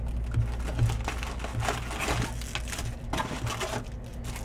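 Foil-wrapped trading card packs crinkling and rustling as they are pulled out of an opened cardboard box and stacked, with a few light taps.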